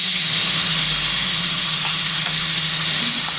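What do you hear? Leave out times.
Jeep Wrangler YJ engine running at low revs as the locked Jeep crawls over a rock ledge.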